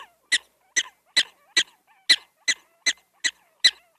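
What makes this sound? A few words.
prairie dog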